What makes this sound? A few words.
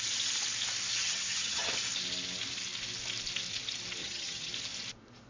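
frying food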